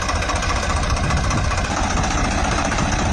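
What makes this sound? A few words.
engine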